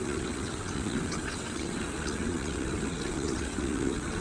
Hlohovec District Slovakia - vtáctvo pri váhu
Slovensko, European Union, March 2013